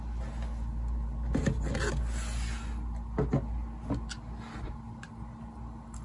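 The plastic outer cover of a small aroma diffuser being handled and lifted off: a pair of light plastic clicks, a brief scraping slide, then two more clicks about halfway through. A steady low hum runs underneath.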